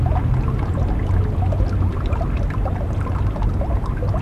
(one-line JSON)
{"title": "berlin: landwehrkanal - the city, the country & me: landwehrkanal", "date": "2013-01-28 16:37:00", "description": "melt water runs down into landwehrkanal\nthe city, the country & me: january 28, 2013", "latitude": "52.49", "longitude": "13.44", "timezone": "Europe/Berlin"}